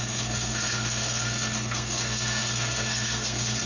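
Weighted pressure regulator on an All American pressure canner rocking and hissing steam in a steady rattle, the sign that the canner has reached its 10 pounds of pressure. A steady low hum runs underneath.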